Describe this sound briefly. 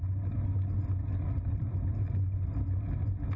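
Steady low rumble of wind and road vibration picked up by a bicycle seat-post-mounted GoPro Hero 2 while riding along a wet paved path.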